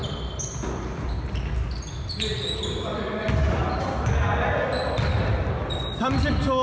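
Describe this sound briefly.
Basketball bouncing and thumping on a hardwood gym floor during play, with footfalls and short high sneaker squeaks. The sounds echo in a large hall.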